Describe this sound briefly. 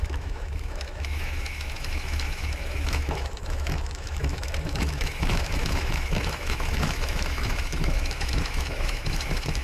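Cyclocross bike ridden over rough ground.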